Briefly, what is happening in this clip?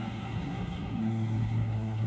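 Engine of a Bobcat stand-on zero-turn mower running steadily at mowing speed.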